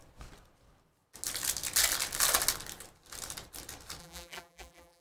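Trading card packs being handled and opened: plastic wrappers crinkling and tearing, with cards clicking against each other. There is a dense burst of rustling about a second in, then lighter, scattered crinkles and clicks.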